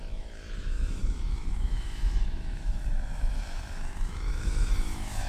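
Radio-controlled aerobatic model airplane's motor and propeller whining as it flies by on its landing approach, the pitch dipping and rising and the sound loudest near the end as the plane passes close.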